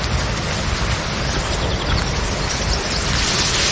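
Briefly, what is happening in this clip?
Steady rushing of a nearby river: an even, hiss-like water noise with no break.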